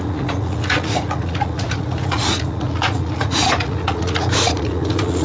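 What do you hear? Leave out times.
English bulldog moving about and nosing around on a wooden deck: irregular short scuffing noises and a few sharp ticks over a steady low hum.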